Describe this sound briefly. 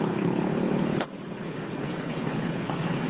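Motorbike and car engines idling in stopped city traffic.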